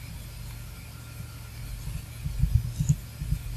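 A steady low electrical hum on the recording, with a few dull low thumps in the second half.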